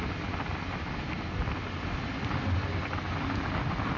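Motorcycle riding at steady speed on a wet road: the engine is running under a steady rush of wind and road noise.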